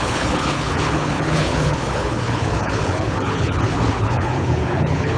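A pack of dirt-track race cars running at speed around the oval, their engines blending into one loud, steady noise.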